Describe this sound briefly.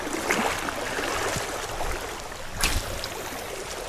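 Steady hiss of rain falling on a flowing river, with occasional knocks from handling the fishing rod.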